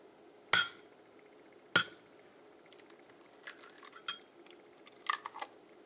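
Hard strikes against a glass mixing bowl: two sharp clinks with brief ringing, about one and two seconds in, then several lighter clinks and taps in the second half.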